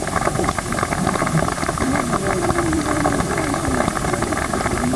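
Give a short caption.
Crowd of spectators clapping in a steady patter of many hands, with voices chattering underneath.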